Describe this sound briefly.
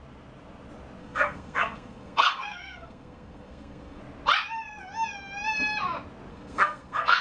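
Shiba Inu puppy yapping in short, high barks, singly and in pairs.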